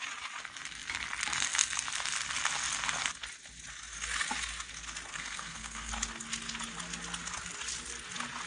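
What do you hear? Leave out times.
Egg omelette sizzling in butter in a nonstick frying pan, with soft crackles from slices of turkey ham being laid on it and grated cheese being sprinkled over.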